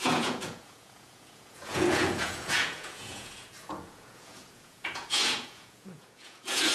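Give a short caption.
Strips of slate ledger stone being handled on a tile saw's metal table.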